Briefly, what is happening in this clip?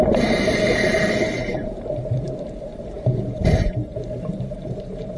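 A scuba diver breathing through a regulator underwater.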